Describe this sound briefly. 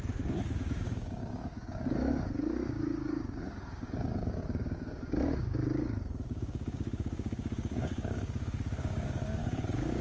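Kawasaki KX450F dirt bike's single-cylinder four-stroke engine running at trail speed, the throttle opening and closing as it rides rough singletrack.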